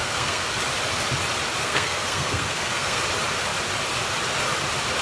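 Rain hitting the metal roof and walls of a building, a steady hiss, with a light click about one and a half seconds in.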